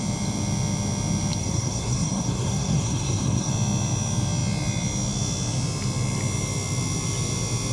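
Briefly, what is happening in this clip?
Small electric pump circulating water through an ultrasonic test tank, giving a steady low hum with a constant high-pitched whine held over it.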